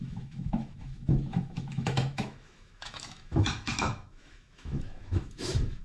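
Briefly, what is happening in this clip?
Handling clicks and knocks as a plastic wall-outlet cover plate is taken off the wall and set down on a bathroom countertop.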